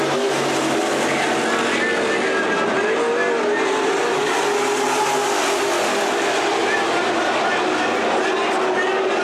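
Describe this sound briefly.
A pack of Super Stock dirt-track race cars with V8 engines running laps together in a loud, continuous drone. Several engine notes overlap, their pitch rising and falling as the cars go through the turns.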